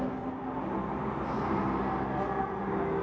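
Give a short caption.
Live piano ballad with a sung vocal, heard through outdoor concert speakers from within the crowd, under a steady wash of crowd noise and low rumble.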